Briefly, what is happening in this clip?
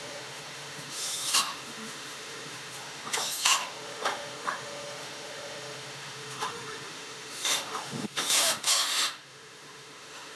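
Cordless drill driving screws through plastic crate bottoms into a wooden pallet base in a series of short runs.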